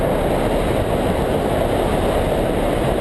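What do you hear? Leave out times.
Steady rush of wind buffeting the microphone of a camera mounted on a hang glider's wing in flight: an even, unbroken noise with no engine.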